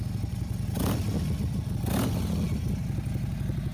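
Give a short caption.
Harley-Davidson CVO Street Glide's 110 cubic inch (1800 cc) V-twin idling steadily.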